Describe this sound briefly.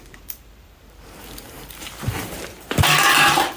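Household clutter being knocked and trodden on in a cramped room: a few scattered crunches and clatters.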